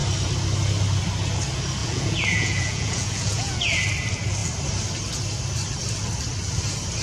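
A bird calls twice, about a second and a half apart, each a quick whistle sliding down and levelling off, over a steady low hum.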